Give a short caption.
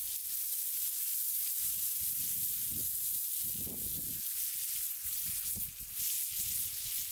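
Venison steaks sizzling steadily in a hot cast iron skillet over a campfire, with a few sharp clicks as a fork turns them. Low rumbles come and go.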